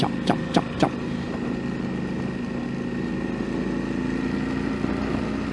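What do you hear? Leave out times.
A 2009 Suzuki V-Strom 650's V-twin engine running under way with wind noise, heard from the rider's position.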